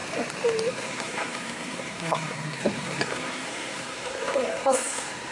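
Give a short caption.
Meat sizzling faintly in a wok, with a few light clicks and scrapes of a metal spatula against the pan as the pieces are turned.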